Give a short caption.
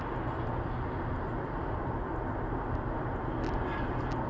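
Steady road and engine noise of a car driving on a highway, heard from inside the cabin.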